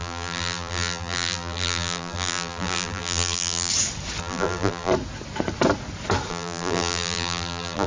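Kamishibai picture card sliding against the wooden theatre frame as it is pulled out: a run of short papery swishes, then a few sharp taps and knocks, the loudest about six seconds in.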